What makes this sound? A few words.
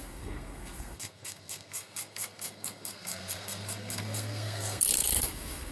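ratchet wrench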